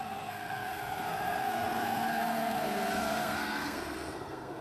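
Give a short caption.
The JetCat PHT3 turbine of a 1:4 scale Vario EC145 model helicopter running in flight: a steady high turbine whine together with the rotor.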